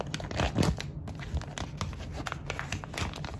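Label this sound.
plastic packet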